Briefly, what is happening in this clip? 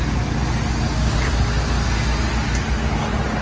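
Steady low outdoor rumble of wind and traffic noise, with a few faint ticks.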